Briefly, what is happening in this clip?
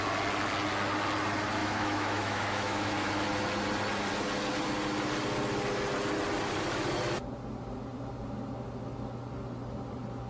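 MQ-8B Fire Scout unmanned helicopter flying overhead: loud, steady turbine and rotor noise with a low drone.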